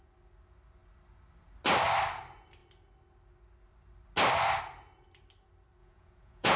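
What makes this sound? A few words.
revolver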